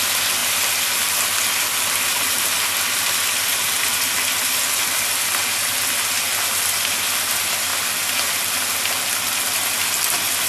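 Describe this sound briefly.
Potatoes, shimeji mushrooms and minced meat sizzling steadily in a nonstick frying pan while being stir-fried with cooking chopsticks. A few sharp clicks of the chopsticks against the pan.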